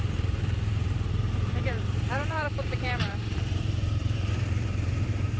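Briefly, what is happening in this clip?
Small gasoline engine of a Tomorrowland Speedway ride car running steadily, a low droning hum that holds at one pitch as the car drives along the track.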